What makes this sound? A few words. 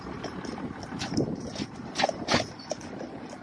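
horse hooves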